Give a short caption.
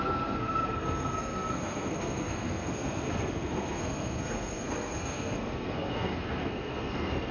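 Alstom R160A-2 subway train rolling around a tight elevated curve, its steel wheels squealing against the rail over a steady rumble.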